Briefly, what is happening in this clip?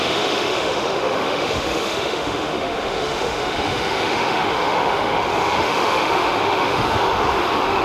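Airbus A320neo jet engine starting during pushback.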